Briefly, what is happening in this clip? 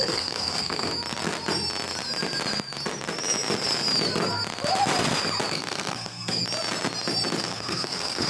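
Ground fountain firework spraying sparks: a dense, steady crackling with repeated short, high, falling squeals.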